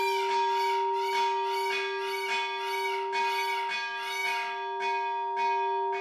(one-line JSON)
{"title": "CULT/Monastery Nea Moni Chios", "date": "2014-06-12 17:00:00", "latitude": "38.37", "longitude": "26.06", "altitude": "441", "timezone": "Europe/Athens"}